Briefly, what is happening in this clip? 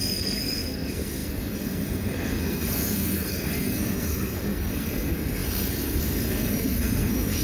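Double-stack intermodal container train rolling past: a steady low rumble of freight-car wheels on the rails, with thin high-pitched wheel squeals coming and going.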